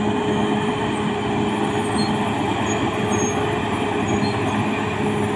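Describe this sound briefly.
CAT D6R XL crawler dozer's diesel engine running under load as it pushes soil, with the steel tracks clattering.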